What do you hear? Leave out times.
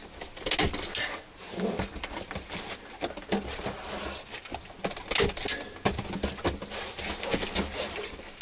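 Manual staple gun firing staples into ceiling material.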